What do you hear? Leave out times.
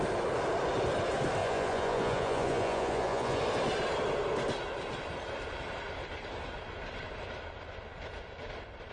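Passenger coaches of an express train rolling past at speed, wheels clattering over the rail joints.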